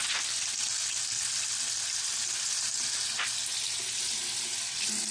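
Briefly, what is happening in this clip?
Bathroom faucet running steadily into a sink basin, the water splashing over a silicone brush-cleaning mat held under the stream, with a few light knocks.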